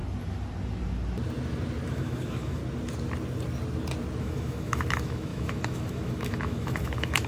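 Foil retort food pouch crinkling and crackling as curry is squeezed out of it, in scattered sharp clicks that grow busier in the second half. A steady low hum runs underneath.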